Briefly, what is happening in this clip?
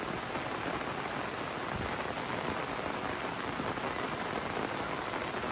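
Heavy rain pouring steadily onto puddled ground, leaves and a tiled roof: a dense, even hiss of rain with no letup.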